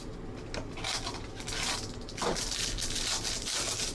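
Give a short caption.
Hands handling a cardboard trading card box and crinkling and tearing a card pack's wrapper.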